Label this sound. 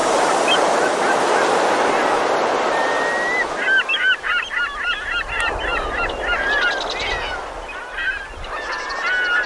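bird flock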